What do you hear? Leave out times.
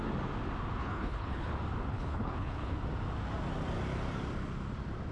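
Motorcycle engine running while the bike rides along, with wind rushing over the microphone.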